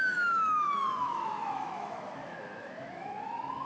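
Emergency-vehicle siren wailing. It slides slowly down in pitch for about two and a half seconds, then starts climbing again.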